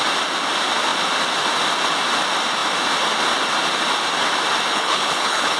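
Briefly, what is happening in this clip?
Waterfall cascading over a broad rock face: a steady rush of falling, splashing water.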